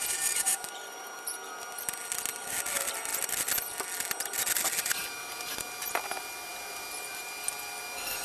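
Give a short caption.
Bowl gouge cutting the inside of a spinning segmented wooden bowl on a wood lathe.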